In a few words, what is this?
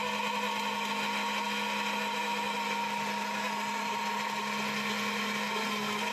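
key cutting machine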